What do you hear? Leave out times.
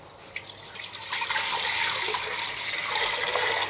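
Water being poured into an empty stainless-steel stockpot, splashing on the metal bottom.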